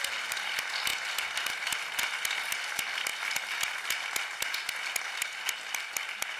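Applause from a large crowd, many hands clapping at once, beginning to fade near the end.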